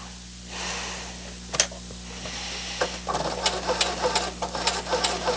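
Singer Heavy Duty 6800C sewing machine running, stitching through a thick old leather belt: a steady motor hum, with the needle strokes ticking regularly, about three a second, from about halfway in.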